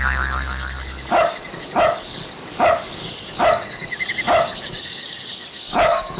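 A dog barking six times, spaced about half a second to a second and a half apart, the last bark the loudest. A deep steady bass tone sounds before the barks and returns near the end.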